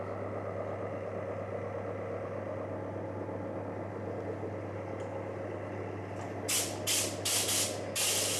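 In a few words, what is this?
spray gun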